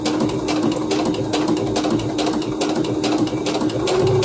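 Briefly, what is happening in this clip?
Brother sewing machine stitching binding onto a layered fabric pad.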